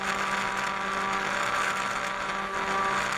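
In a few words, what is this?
CNC router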